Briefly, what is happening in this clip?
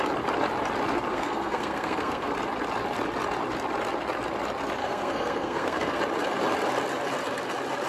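Battery-powered model car's motor and gearbox running, turning a wooden-geared odometer: a steady, dense mechanical whirring rattle.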